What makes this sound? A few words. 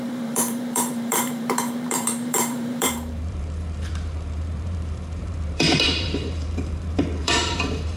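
spoon and jar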